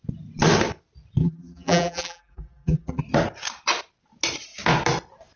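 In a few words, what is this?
knife chopping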